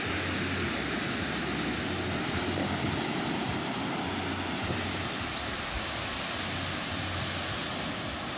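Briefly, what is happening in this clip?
Surf breaking on a sandy beach, a steady wash of noise, with gusts of wind buffeting the microphone in uneven low rumbles and a few light handling knocks.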